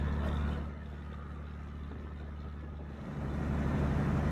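Low, steady engine hum of a boat under way. It dips about a second in and comes back up a little after three seconds.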